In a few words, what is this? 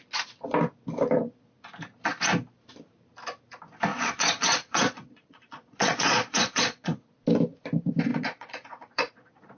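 cordless drill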